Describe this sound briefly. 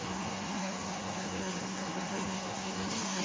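Detroit Diesel engine running a circular sawmill at a steady pitch.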